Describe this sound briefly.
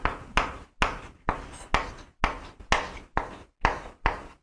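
Chalk on a chalkboard drawing a ring of small circles.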